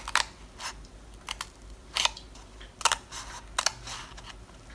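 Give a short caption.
Scissors cutting into a cardboard toilet paper roll: an irregular run of short snips and crackles of the cardboard.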